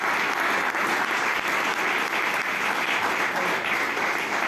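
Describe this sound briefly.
Audience applauding.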